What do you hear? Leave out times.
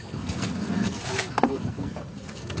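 A small fishing boat in rough sea: wind on the microphone and water splashing continuously, with a few sharper splashes or knocks.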